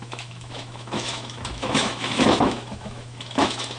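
Plastic blister packaging and a product box being handled: a few scattered clacks and crinkles, the loudest about two and a half seconds in and a sharp one near the end.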